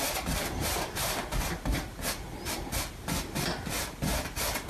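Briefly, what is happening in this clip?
A paintbrush scrubbing a thin paint wash onto a stretched canvas in quick, irregular short strokes, a faint scratchy rubbing.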